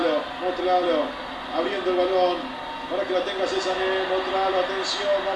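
A man's voice giving football match commentary from the TV broadcast, talking in steady phrases and sounding thin, as from a speaker playing the match.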